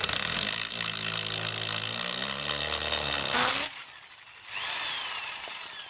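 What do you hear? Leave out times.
Electric drill with a masonry bit boring through a cast concrete decorative stone tile.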